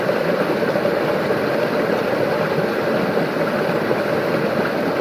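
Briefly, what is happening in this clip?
Small stream spilling over a rock step in a short cascade: steady splashing and rushing water.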